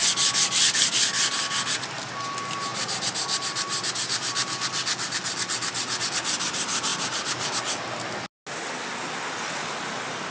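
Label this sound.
sandpaper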